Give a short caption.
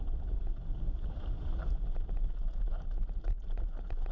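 Mountain bike ridden over a dry dirt trail: wind buffeting the microphone and tyre rumble, with frequent short clicks and knocks from the bike rattling over the rough ground.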